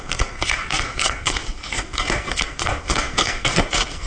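A deck of tarot cards being shuffled by hand: a quick, irregular run of short clicks, several a second.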